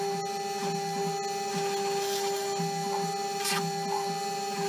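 CNC router milling a stamp into a blue plastic block: the spindle runs with a steady high whine while the axis stepper motors buzz and change pitch as the cutter moves along its path. A brief sharp burst of noise comes a little past halfway.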